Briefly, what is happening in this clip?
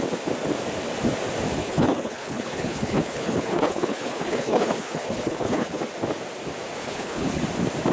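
Strong, gusty storm wind buffeting the microphone: a continuous rush broken by frequent sharp gusts.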